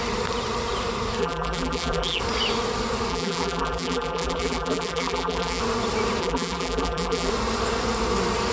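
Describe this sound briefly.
Honeybees buzzing around a hive entrance, a steady hum.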